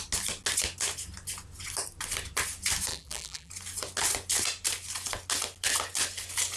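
A deck of oracle cards being shuffled by hand: a rapid, uneven run of short papery flicks and snaps as the cards slide and strike one another.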